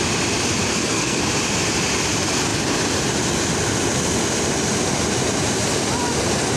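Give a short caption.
Water pouring over a concrete weir into a churning pool below, a steady rush of white water.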